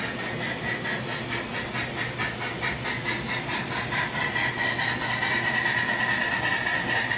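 HO-scale model train running past on a club layout. A steady high whine runs under rapid, even clicking from the train on the track.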